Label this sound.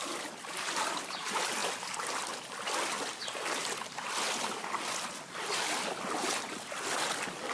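wading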